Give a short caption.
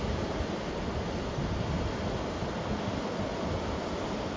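Sea waves surging onto rocks along the shore.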